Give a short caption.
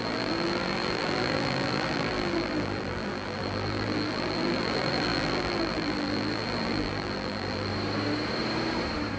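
Infiniti Q50 Red Sport 400's 3.0-litre twin-turbo V6 running in park and revved up and down repeatedly, with a steady high-pitched whine over it that the owner suspects is a failing turbo.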